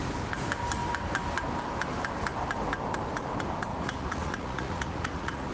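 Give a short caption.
Freight train tank cars rolling past with a steady rumble.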